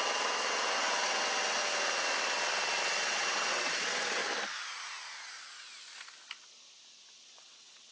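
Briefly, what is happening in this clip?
Power drill spinning a 3.5-inch hole saw through a plastic boat deck.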